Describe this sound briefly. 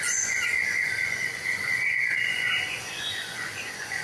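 Outdoor insect and bird sound: a constant high insect whine.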